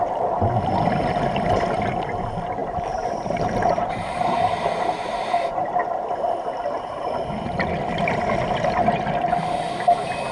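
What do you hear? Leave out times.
Scuba diver breathing through a regulator underwater, heard muffled through a waterproof camera housing.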